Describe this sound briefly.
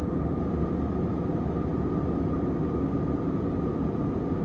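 Steady jet engine and airflow noise inside the cabin of an Airbus A321-200 in flight: a constant low rumble with a steady whine running over it.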